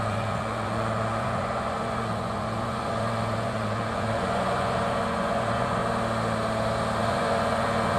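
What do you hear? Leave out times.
Mercedes-Benz truck's diesel engine pulling a loaded flatbed semi-trailer up a steep climb, a steady engine drone that grows steadily louder as the truck approaches.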